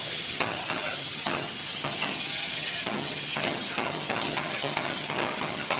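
Heavy meat cleaver chopping mutton on a wooden log chopping block: a series of sharp chops at an irregular pace, roughly one or two a second.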